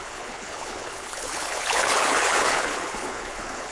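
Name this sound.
waves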